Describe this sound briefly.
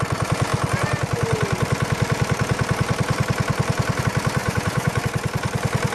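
Engine of a pond-draining water pump running steadily with an even, rapid chug.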